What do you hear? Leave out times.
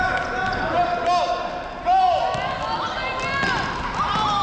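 Basketball game on a hardwood gym floor: the ball bouncing as it is dribbled, sneakers squeaking, and players' and spectators' voices calling out, all echoing in the large hall.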